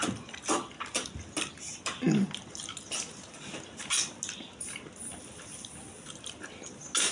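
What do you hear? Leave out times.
Wet chewing and lip-smacking of a person eating fish stew with his fingers, heard as short scattered clicks.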